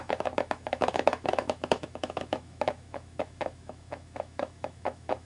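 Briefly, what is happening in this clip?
Long fingernails tapping on a cardboard box of tea bags.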